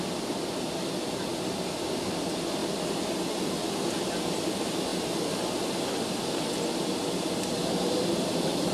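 Steady jet-engine hum and cabin noise inside a Boeing 757-200 taxiing at low power, heard from a seat over the wing. It grows slightly louder near the end.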